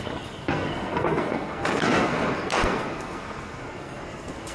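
Firecrackers going off: several sharp bangs between about a half and two and a half seconds in, then quieter.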